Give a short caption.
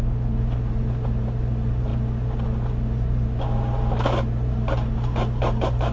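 HP OfficeJet Pro inkjet printer running a printhead cleaning cycle to clear clogged colour nozzles: a steady low hum.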